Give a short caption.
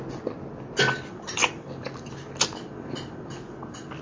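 Close eating sounds: noodles being slurped in and chewed, with an irregular scatter of short clicks and smacks.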